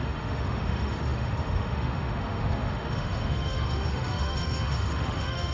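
A bell rings repeatedly from about three seconds in, over a steady low outdoor rumble.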